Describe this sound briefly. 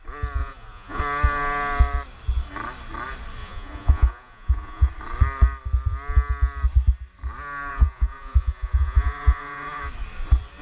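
A 50cc youth motocross bike's engine, heard from an onboard camera, revving up and dropping back over and over as the rider opens and shuts the throttle.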